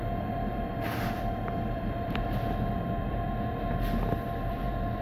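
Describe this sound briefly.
Passenger train running slowly, heard from inside the carriage.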